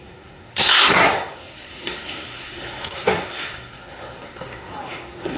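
Aluminium soda can pull-tab cracked open about half a second in: a sharp snap followed by a short hiss of escaping carbonation, with a second smaller hiss just after.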